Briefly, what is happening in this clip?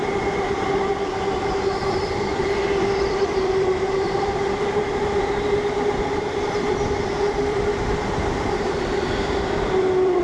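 A go-kart running flat out on an indoor concrete track, heard from on board.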